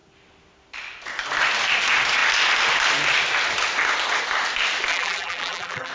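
Audience applauding: after a second and a half of quiet, dense clapping begins, then stops abruptly at the end.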